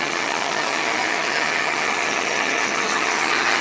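Hand-held hair dryer blowing steadily.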